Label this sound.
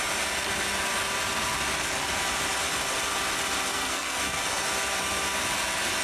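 robot vacuum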